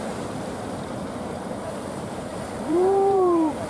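Breaking surf washing steadily, with wind on the microphone. About three seconds in, a person gives one loud, drawn-out shout that rises and then falls in pitch, lasting just under a second.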